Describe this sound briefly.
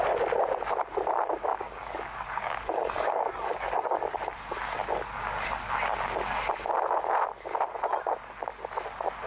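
Audio of a horseback ride played back through a phone's small speaker: a muffled, uneven rushing noise with irregular thuds, thin in the bass.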